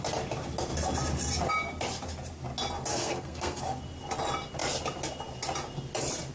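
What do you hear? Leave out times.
A metal ladle clinks and scrapes against an aluminium kadai and a steel bowl as fried pieces are lifted out of the oil, with irregular clinks throughout.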